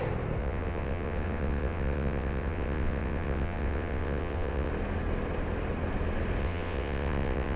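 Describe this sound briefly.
A motorcycle engine heard while riding, with road and wind rush.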